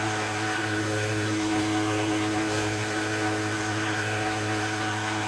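Steady electrical hum holding several fixed pitches without change.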